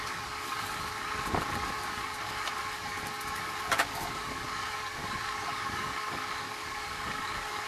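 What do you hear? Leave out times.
A machine running with a steady, even hum made of several held tones. Two brief knocks cut through it.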